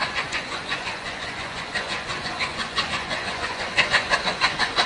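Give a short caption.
Steam locomotive 34046 Braunton, a rebuilt Bulleid West Country class three-cylinder pacific, approaching and passing with a quick, even exhaust beat that grows steadily louder as it nears.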